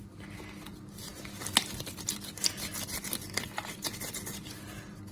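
Gloved hands kneading and shaping a stiff paste of crushed chalk: faint rustling with scattered small clicks and ticks, the sharpest about one and a half seconds in.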